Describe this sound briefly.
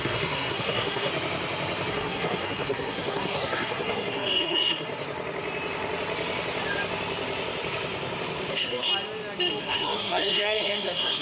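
Busy street ambience of motor traffic and passers-by's voices, with a few short vehicle-horn toots breaking through.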